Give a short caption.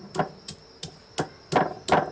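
A knife chopping on a wooden board.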